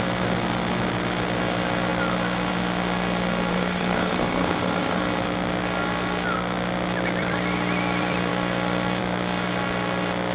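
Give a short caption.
Steady electrical mains hum on the eagle nest camera's audio feed: several low steady tones at an even level.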